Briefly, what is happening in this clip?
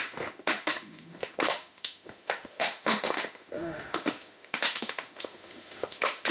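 Toy box packaging being rummaged through by hand, giving irregular crinkling, crackling and sharp clicks as a small piece is worked loose from inside.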